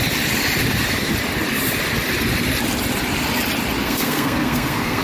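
Steady street traffic noise from cars on a wet road, with a low rumble of wind on the microphone.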